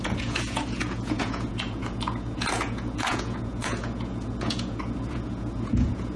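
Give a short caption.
A man biting into and chewing raw whole jalapeño peppers: crisp, irregular crunches of the firm pepper flesh, close to the microphone.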